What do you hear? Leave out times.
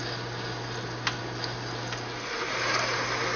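Metal lathe running with a steady low hum while a cast iron part is drilled and bored out, with a few sharp clicks.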